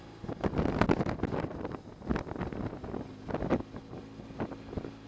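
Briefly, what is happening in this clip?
Wind buffeting the camera microphone in irregular gusts while riding a motorcycle, with the motorcycle's engine running steadily underneath.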